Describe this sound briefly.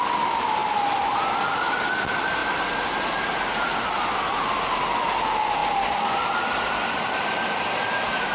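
A siren wailing: a single tone that slides slowly down.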